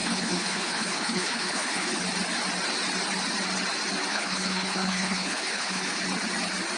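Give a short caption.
Aquatic weed harvester under way on its paddle wheels: a steady engine hum under a constant rush of churning water.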